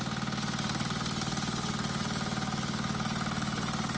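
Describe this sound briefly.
BCS 853 walk-behind tractor's diesel engine running steadily at about one-third throttle, driving a 71-inch dual-action (duplex) sickle bar mower through hay. The sound grows gradually louder as the machine comes closer.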